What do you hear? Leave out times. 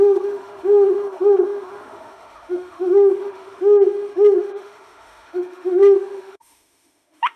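An owl hoots in short runs of about three low hoots each.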